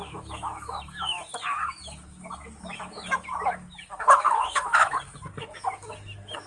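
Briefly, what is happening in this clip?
A flock of chickens clucking as they feed.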